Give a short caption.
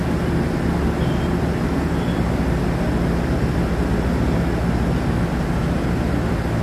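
TRA DR3000 diesel multiple unit standing at the platform with its engines idling: a steady low drone.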